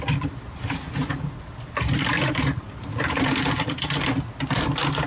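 Plastic parts of a Power Rangers Tigerzord Megazord toy clicking and rattling as they are handled and fitted together, with denser clattering from about two seconds in and one sharp snap near the end.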